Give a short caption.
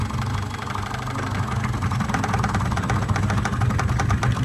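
CNC laser cutter running a cut: a steady mechanical hum with fine, rapid ticking.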